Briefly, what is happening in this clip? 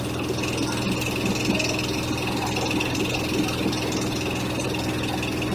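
Kubota diesel engine running steadily, driving a corn husker-sheller, with irregular rattles from the machine.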